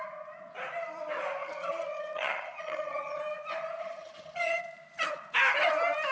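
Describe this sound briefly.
Rabbit-hunting dogs baying on a chase: a long run of pitched howls and yelps.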